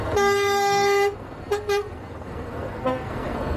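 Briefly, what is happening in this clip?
Truck horn blasts.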